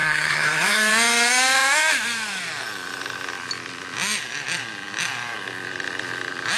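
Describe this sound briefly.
Nitro-powered OFNA Ultra LX Comp RC buggy's small glow engine revving.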